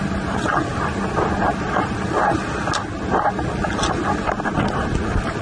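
Footsteps wading through ankle-deep seawater, a sloshing splash about twice a second over a steady background hiss.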